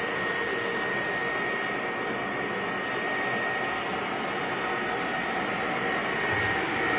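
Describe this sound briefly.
Dry-cleaning machine running.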